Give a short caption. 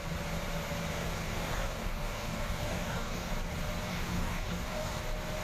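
Steady diesel engine and road noise inside a moving bus's cab.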